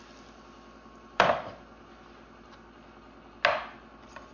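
Two sharp knocks of kitchenware, a little over two seconds apart, each with a short ringing tail, over a faint steady hiss.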